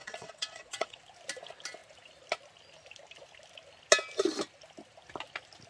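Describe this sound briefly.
Cooking sounds at a wood-fired stove: light clinks and water sloshing.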